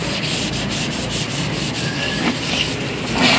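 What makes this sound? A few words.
wash mitt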